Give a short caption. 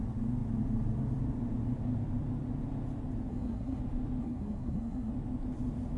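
Cabin sound of a Chevrolet Silverado 1500 pickup driving: a steady low rumble of engine and tyres on the road.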